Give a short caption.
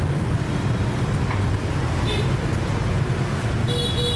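Steady street traffic rumble with occasional horn toots. Scattered sharp knocks from a cleaver striking a wooden chopping block sound now and then.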